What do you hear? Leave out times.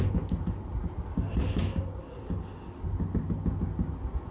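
Damp makeup sponge (beauty blender) dabbed quickly and repeatedly against the back of a hand to blend in liquid foundation: a run of soft, irregular low thuds.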